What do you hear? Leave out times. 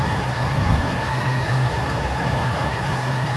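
Massey Ferguson 6465 tractor's diesel engine idling steadily.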